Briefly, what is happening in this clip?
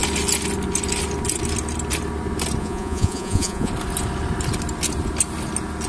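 Boat engine running steadily while clam shells clatter and rattle against one another and the boat floor as a net bag of kepah clams is emptied and sorted by hand.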